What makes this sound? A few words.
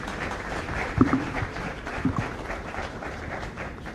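applause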